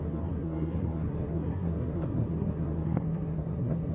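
Engine of the Hakone sightseeing ship Victory running steadily under way: a constant low drone with a hiss of wind and water over it.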